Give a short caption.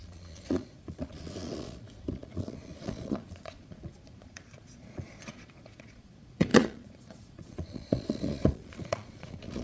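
Cardboard and paper packaging of an iPhone XR box handled by hand: rustling, scraping and sharp taps as the lid, paperwork sleeve and phone tray are moved.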